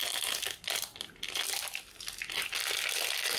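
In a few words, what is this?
slime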